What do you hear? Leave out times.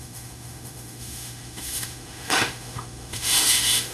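Colored pencil scratching on paper in a few short spells of shading, with several sharp taps on the tabletop.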